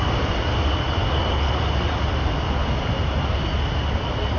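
Airbus A321-200 jet airliner's engines running steadily as it rolls along the runway: a low rumble with a thin, steady high whine.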